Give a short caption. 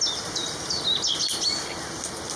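Small birds chirping and singing: a dense, continuous run of short high chirps and whistles over a low steady background noise.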